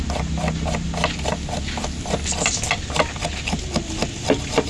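A knife whittling the end of a thin wooden stick to a point: a run of short, irregular scrapes and ticks as the blade cuts into the wood, over a low steady rumble.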